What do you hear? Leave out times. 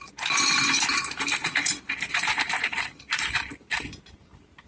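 Clinks and clatters of a spatula and crisp fried macaroni against a frying pan and a plastic draining basket.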